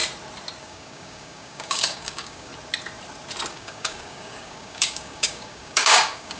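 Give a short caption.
Sharp clicks and clacks of LEGO plastic pieces being handled and fitted on a LEGO train car.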